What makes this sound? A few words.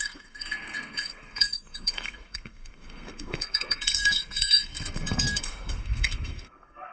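beagle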